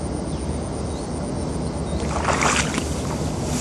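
Dry rice stalks rustling as they are grabbed and handled, in two bursts, the first a bit over two seconds in and the second near the end, over a steady low hum.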